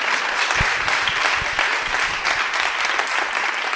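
Audience applauding, a dense steady clapping, with a few brief low thumps in the first couple of seconds.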